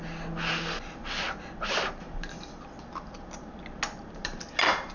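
A young child blowing on hot food in several short puffs during the first two seconds, then chewing. A single sharp click near the end.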